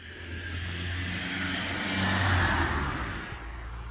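A car driving past on the street: engine hum and tyre noise swell to a peak about two and a half seconds in, then fade away.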